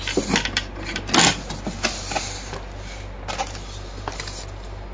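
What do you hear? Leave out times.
Handling noise from a PC motherboard being turned in the hands and set down on its cardboard box.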